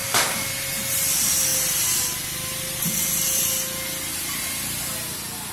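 Workshop machinery running with a steady hum and a constant whine. There is a sharp click about half a second in and two short bursts of hissing in the middle, and near the end a whine slides down in pitch.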